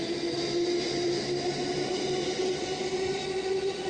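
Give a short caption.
Electric commuter train on the adjacent track pulling out and accelerating, its motor whine rising slowly and steadily in pitch.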